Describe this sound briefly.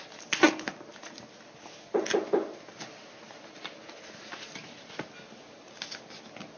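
Hands handling cold laminating film and a printed sheet at the laminating machine's roller: irregular clicks, taps and crinkles of plastic film and paper.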